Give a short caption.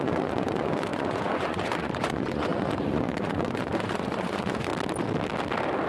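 Wind buffeting the microphone on a Formula powerboat running fast, a loud steady rush with the boat's engine and water streaming past the hull underneath.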